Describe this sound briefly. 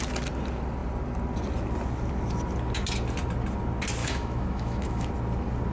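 Kitchenware being handled.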